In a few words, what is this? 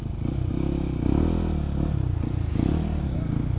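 motorcycle engine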